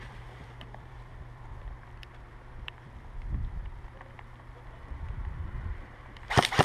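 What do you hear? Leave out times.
Airsoft gunfire.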